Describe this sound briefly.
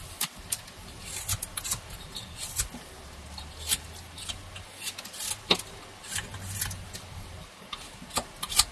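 Rough Rider pocket knife whittling a pine stick.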